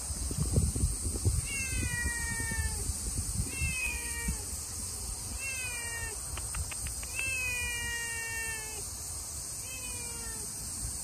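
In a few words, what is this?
cat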